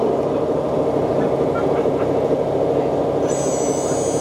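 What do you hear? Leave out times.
Radio-controlled model construction machinery running.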